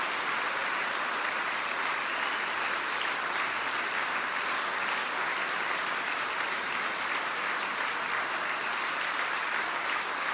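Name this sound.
applause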